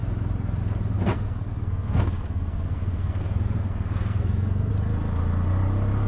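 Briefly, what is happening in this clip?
Auto-rickshaw's small engine running steadily as the three-wheeler drives, heard from inside its open cab.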